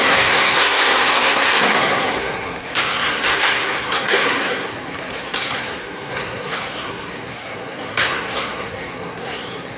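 A rushing noise swells up and holds for about two seconds, then gives way to irregular metallic knocks and clinks from the cable and fittings of a kinetic hanging-lamp installation as the lamp drops down its cable.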